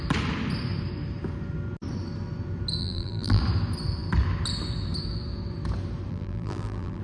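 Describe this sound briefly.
A basketball dribbled on a hardwood gym floor: irregular bounces, each ringing in the large hall. Short high sneaker squeaks come and go between them.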